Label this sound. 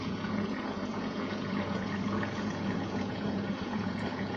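washing machine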